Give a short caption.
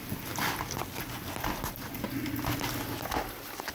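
A Siberian husky eating a whole rotisserie chicken from a plastic tray.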